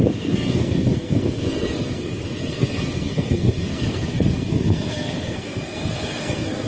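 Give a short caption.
An Alstom Euroduplex double-deck TGV high-speed train passes close by, with a steady rush of wheels on rail and moving air.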